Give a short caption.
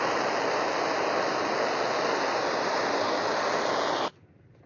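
Two long stretches of loud, steady hissing noise that start and stop abruptly.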